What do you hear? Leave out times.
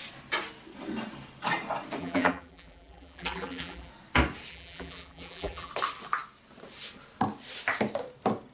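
Kitchenware being handled.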